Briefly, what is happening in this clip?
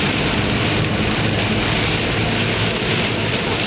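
Heavy rain hitting the roof and windshield of a moving car, heard from inside the cabin as an even, steady hiss, with a low hum from the car and its tyres on the wet road beneath.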